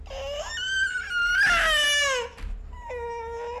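A child crying in three long, high-pitched wails: the first rises, the loudest falls away, and the last is held steadier.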